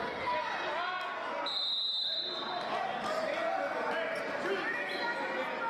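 Voices of coaches and spectators calling out, echoing in a gymnasium, with a low thump at the start. About two seconds in there is one short, high whistle blast from the referee.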